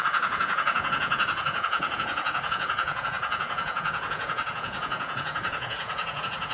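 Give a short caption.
Steam locomotive running sounds from a Zimo MS450R sound decoder, played through a 28 mm speaker in a Hornby OO-gauge LNER A3 Pacific model as it runs on the layout.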